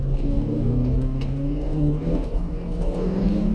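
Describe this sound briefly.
Honda CRX's engine, heard from inside the cabin, pulled hard and let off again and again.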